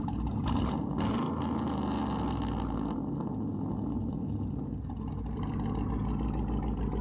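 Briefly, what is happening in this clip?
Chevrolet Silverado 5.3-litre V8 with a BTR Stage 2 truck cam idling with a choppy cam lope through true dual exhausts.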